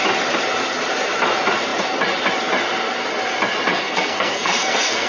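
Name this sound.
train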